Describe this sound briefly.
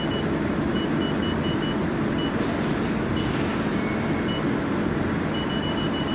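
Laser machine running with a steady whirring hum, while its touchscreen control panel gives short high beeps, singly and in quick runs, as the parameter arrows are tapped.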